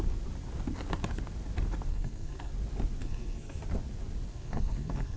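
Clear plastic toy packaging being handled, giving irregular light clicks and crackles, over a steady low rumble.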